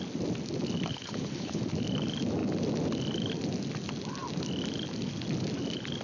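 A frog calling a short, slightly rising note about once a second, over a low steady rumble.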